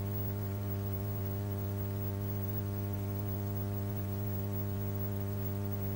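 Steady, unchanging low electrical hum with a buzzy edge.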